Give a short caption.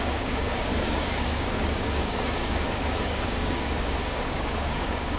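Pressure-washer lance spraying water against the panels of a Scania bus.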